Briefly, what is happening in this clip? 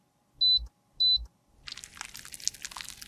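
Close-up scrubbing and brushing on a cosmetic palette with cleanser, in several long stretches, broken by short blips and a quick run of ticks.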